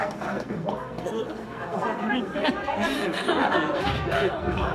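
Indistinct chatter of several people talking at once in a room, with a low rumble near the end.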